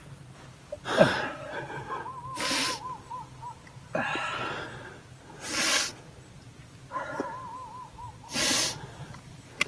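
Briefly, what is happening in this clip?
A man crying with emotion, downright squalling.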